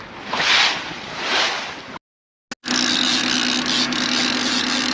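Wind rushing over the microphone and sea noise, swelling twice, then cut off abruptly. After a brief gap, a boat's engine running with a steady drone.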